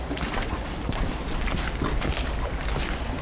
Ufergeräusche Lago die Poschiavo
Uferwellen, Lago di Poschiavo, Puschlav, Südbünden
19 July 2011, ~17:00